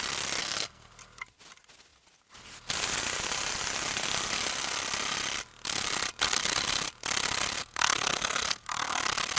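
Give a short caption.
Turning tool cutting into a large, irregular green-wood log spinning on a wood lathe during rough turning: a loud, rough cutting noise broken by short pauses as the tool comes off the wood.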